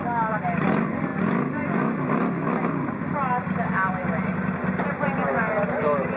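Motorcycle engine idling with a steady low note that steps up slightly about four and a half seconds in, with people talking over it.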